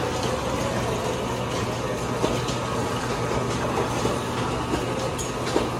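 Electric meat grinder's motor running with a steady low hum, with a few light clicks and knocks over it.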